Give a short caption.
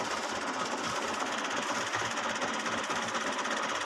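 Tractor-PTO-driven wheat thresher running steadily, its drum and belt pulleys turning with a fast, even clatter over the tractor's diesel engine working under load at about 1800 rpm.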